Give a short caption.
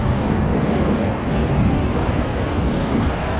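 Steady rushing of churning water welling up from a hydroelectric dam's turbine outflow, with a deep low rumble underneath; the turbines have just been started up.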